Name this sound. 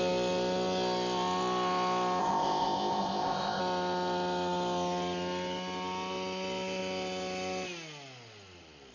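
brush cutter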